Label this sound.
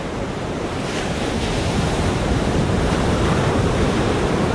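ocean waves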